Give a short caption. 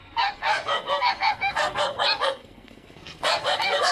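Dogs barking in quick bouts of several barks each, separated by short pauses.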